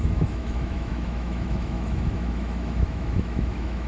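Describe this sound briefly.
Steady low rumble of background noise with no clear events.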